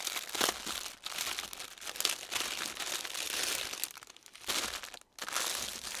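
Clear plastic wrap crinkling and rustling as it is pulled off a bundle of bagged diamond painting drills, with a short pause about five seconds in.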